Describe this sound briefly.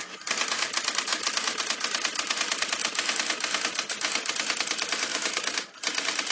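Brother daisywheel printer printing.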